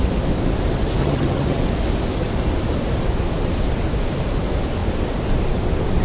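Steady outdoor wind noise over open grassland, with a few short high chirps from a small bird scattered through.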